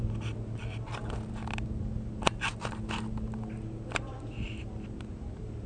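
A horse's hooves scuffing and thudding on soft arena sand as it moves around on a lunge line, with two sharp clicks, one near the middle and one a little later, over a steady low hum.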